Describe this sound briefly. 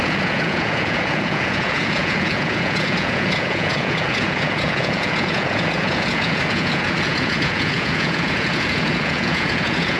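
Ford Trimotor's three radial engines running on the ground, propellers turning.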